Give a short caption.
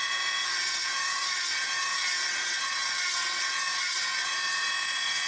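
Electric podiatry nail drill running with a steady high whine, its burr grinding the edges of freshly cut toenails smooth.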